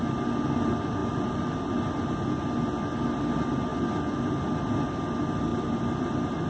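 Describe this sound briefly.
Steady background hum and hiss of a quiet room with a thin, unchanging high whine; no distinct sounds stand out.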